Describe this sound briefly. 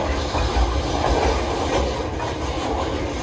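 Freight train cars rolling past: a steady low rumble of steel wheels on the rails, with a few sharp clacks as the wheels cross rail joints.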